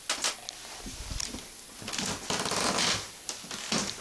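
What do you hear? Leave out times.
Irregular clicks and knocks of footsteps and handheld-camera handling.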